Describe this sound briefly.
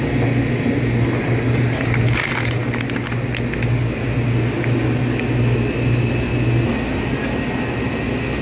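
Supermarket ambience.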